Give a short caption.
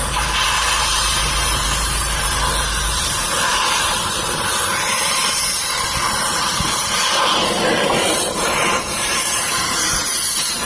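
Oxy-fuel cutting torch hissing steadily as its flame cuts through steel on a truck chassis.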